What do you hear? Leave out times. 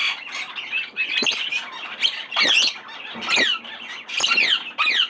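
Many pet parrots in an aviary calling at once.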